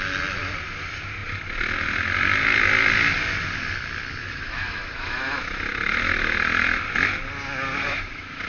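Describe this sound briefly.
Honda CRF450 single-cylinder four-stroke motocross engine under riding load, heard from a helmet-mounted camera. Its note rises and falls repeatedly as the throttle is opened and shut through the track's jumps and corners.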